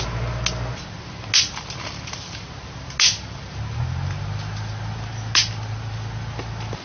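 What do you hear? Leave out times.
Dry twigs and sticks snapping as they are broken by hand.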